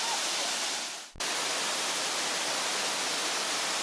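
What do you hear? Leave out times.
Nabegataki Falls, a wide veil of water dropping over a rock overhang into its pool, pouring steadily: a constant, hissing rush of falling water.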